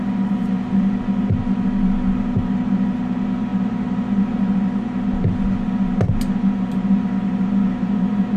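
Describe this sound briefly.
K40 CO2 laser cutter switched on and idling, its fans and pumps running with a steady hum and a couple of faint whining tones. A few sharp clicks sound over it.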